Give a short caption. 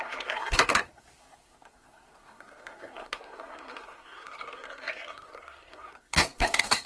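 A homemade Rube Goldberg chain-reaction machine running.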